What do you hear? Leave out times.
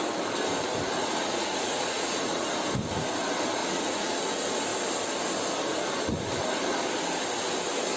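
Handheld hair dryer blowing steadily at full power while hair is brushed through with a round brush, with a few brief low bumps along the way.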